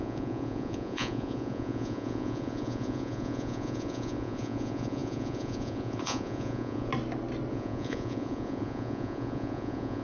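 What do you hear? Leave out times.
Seasoning shakers being handled and shaken over fish fillets in a stainless steel sink. Three sharp clicks and a patter of faint ticks sound over a steady low hum.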